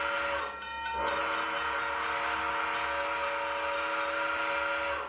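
Train horn blowing a chord of several steady tones: it breaks off briefly about half a second in, then sounds one long blast of about four seconds that stops just before the end, leaving a fading echo.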